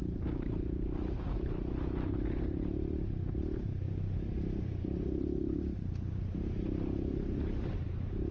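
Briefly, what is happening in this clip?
Suzuki DR200S's single-cylinder four-stroke engine running through an FMF Q4 slip-on exhaust as the dirt bike is ridden along a trail. The engine note rises and falls over and over with throttle and gear changes.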